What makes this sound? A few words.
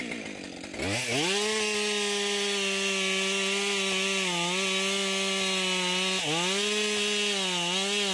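chainsaw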